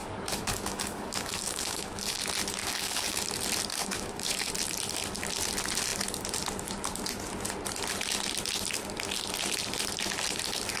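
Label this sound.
plastic wrapper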